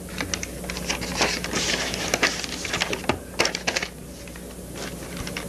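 Irregular clicks and rustling for about four seconds, a few louder ones among them, over a steady low hum on the recording.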